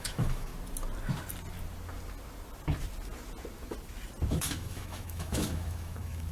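Irregular footsteps and knocks as someone moves through an empty room, with the camera being handled; the loudest is a thump just under four and a half seconds in, over a low steady hum.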